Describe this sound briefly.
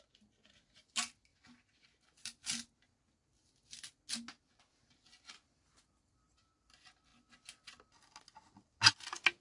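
Green bamboo being split lengthwise with a large knife: scattered sharp cracks and splintering.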